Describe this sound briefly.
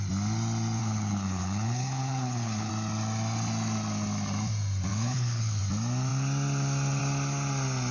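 Off-road cage buggy's engine revving hard under load.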